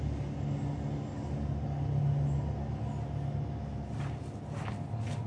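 Low rumble of background traffic that swells about halfway through and eases off, with a few short scratches of a pencil on paper near the end.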